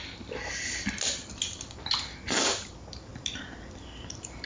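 Close-miked eating at a seafood boil: chewing with small clicks and smacks, and one short, loud hiss-like burst about two and a half seconds in.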